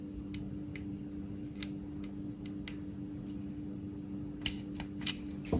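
Small plastic clicks and taps from a jumper-wire connector being handled and pushed onto the pin header of an Arduino CNC shield. The clicks are faint at first and sharpest in the last two seconds.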